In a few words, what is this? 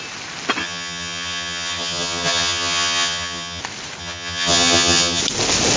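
pot lid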